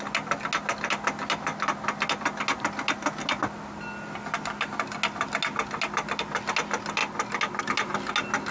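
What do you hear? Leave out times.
Wooden hopping-kangaroo toy hopping down a sloped plywood track.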